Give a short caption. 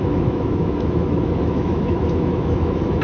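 Airbus A320neo cabin noise heard from a window seat beside the wing in flight.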